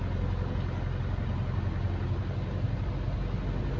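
Excavator's diesel engine running steadily, heard from inside the operator's cab while the boom swings the bucket.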